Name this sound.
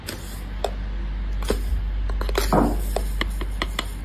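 kitchen sounds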